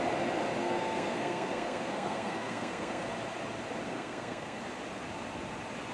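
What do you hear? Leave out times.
Passenger train running away over the station tracks, its rolling noise steadily fading. Now and then a faint, thin wheel squeal sounds.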